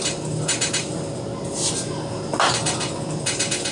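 A high-heeled mule's stiletto heel setting down on a terrazzo floor with one sharp click about two and a half seconds in, and a fainter click near the end, over a faint steady hum.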